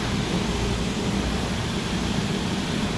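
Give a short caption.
Pressure washer spraying water into a car's engine bay: a steady hiss over a low hum.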